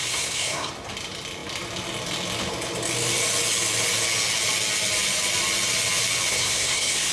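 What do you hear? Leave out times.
BMX rear wheel spun by hand.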